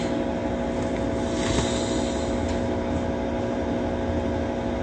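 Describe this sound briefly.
Steady electrical or machine hum made of several held tones.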